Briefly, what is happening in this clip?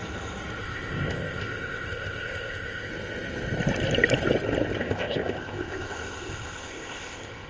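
Underwater sound through a dive camera's housing: a scuba diver's regulator.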